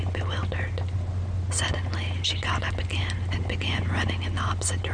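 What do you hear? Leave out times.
Whispered speech: a story read aloud in a whisper, in short phrases with small mouth clicks, over a steady low hum.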